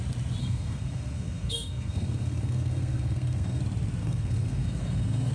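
Steady rumble of road traffic with motorbikes, and one sharp metallic click with a brief high ring about one and a half seconds in.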